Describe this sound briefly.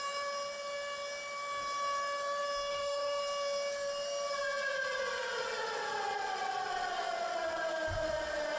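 A long siren-like wail played through a small radio's speaker.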